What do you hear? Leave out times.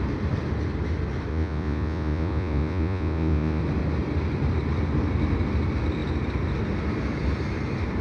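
A freight train's tank cars and boxcars rolling past at steady speed, their steel wheels making a continuous, even noise on the rails.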